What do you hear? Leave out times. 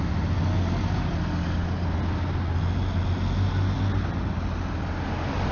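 Heavy diesel engine of a concrete mixer truck running low and steady among passing road traffic.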